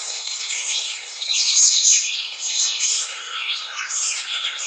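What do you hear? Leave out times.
A chorus of songbirds.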